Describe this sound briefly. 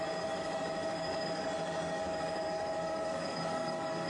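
Helicopter engine and rotor running steadily, heard from inside the cabin: a constant whine over loud engine noise.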